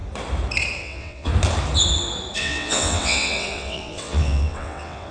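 Badminton singles rally on a wooden sports-hall floor: rackets hitting the shuttlecock with sharp cracks, shoes squeaking briefly on the floor, and feet thudding as the players run and land, with a jump for an overhead shot near the end.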